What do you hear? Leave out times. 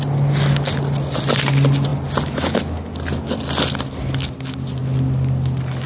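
Dry straw, twigs and dirt crackling and rustling as a hand moves through them close to the microphone, in many short irregular snaps, over a faint steady low hum.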